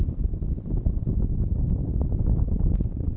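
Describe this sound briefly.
Wind rushing over the microphone of a camera on a hang glider in flight: a loud, low, buffeting rumble.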